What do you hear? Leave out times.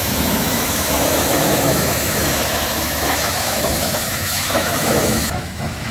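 High-pressure washer spray hitting a truck, a steady loud hiss of water.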